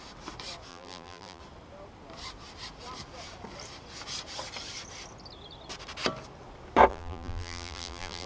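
Rubbing and scraping handling noise from the angler's carbon pole and clothing while a fish is played on the pole, in clusters of quick scratchy strokes. Two sharp knocks come about six and six and a half seconds in, the second the loudest.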